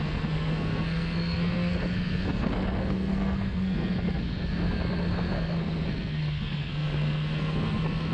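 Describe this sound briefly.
Kawasaki Z900RS Cafe's inline-four engine running at steady road speed over a constant rush of wind and road noise.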